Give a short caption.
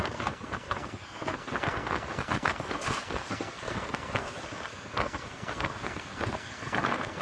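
Passenger train running at speed, heard from an open carriage window: wind rushing over the microphone, with the continuous rumble and clatter of wheels on the rails.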